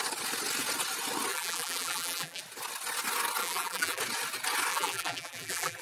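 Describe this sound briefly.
Blue paper shop towel rubbed hard over the metal intake-port face of a cylinder head to wipe off grime: a dry scrubbing hiss in strokes, with short pauses and a few light knocks.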